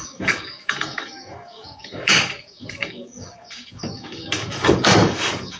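Wooden cedrinho ceiling boards knocking and scraping as a board is handled and slid into place in a wooden frame. There is a sharp knock about two seconds in, and a louder, longer knock with a scrape about four and a half seconds in.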